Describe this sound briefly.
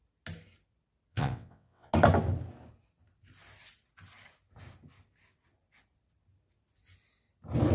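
A fork beating eggs and flour in a bowl.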